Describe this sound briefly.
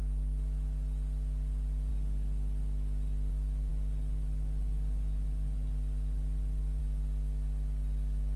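Steady electrical mains hum: a constant low drone with fainter higher tones stacked above it, unchanging throughout.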